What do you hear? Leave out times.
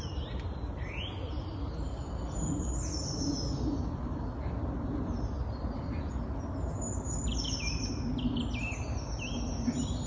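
Several woodland birds chirping and singing throughout, many short high calls and trills overlapping, over a low steady rumble.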